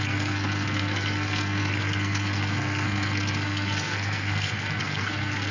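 Aquarium air pump humming steadily while an airstone fizzes and bubbles in the tank. A faint higher hum drops out about four seconds in.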